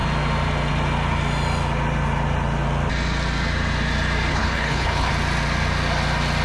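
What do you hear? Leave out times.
Ventrac compact tractor engine running steadily under load, with its Tough Cut mower deck spinning as it cuts through tall, overgrown grass and weeds.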